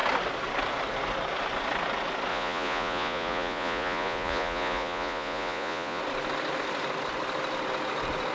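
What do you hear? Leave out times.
Heavy diesel lorry engine running as a classic truck drives slowly in.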